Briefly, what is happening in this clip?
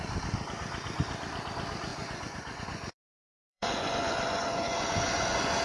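Nodolini S45 rain gun spraying a high-pressure water jet: a steady rushing noise with a fast, even pulsing.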